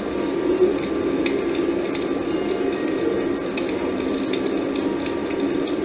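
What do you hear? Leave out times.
Fireplace tavern ambience track played through computer speakers: scattered crackles and pops of a log fire over a low, steady murmur.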